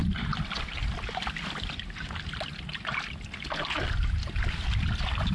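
Small, irregular splashes and wet sloshing in shallow muddy water as hands grab at catfish and the fish thrash. The splashes come in scattered, quick bursts over a low rumble.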